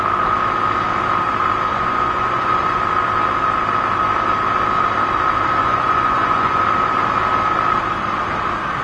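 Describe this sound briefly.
Genuine Buddy 125 scooter's 125 cc single-cylinder four-stroke engine and drivetrain running at a steady cruise, a constant high whine under a haze of wind and road noise on a chest-mounted camera.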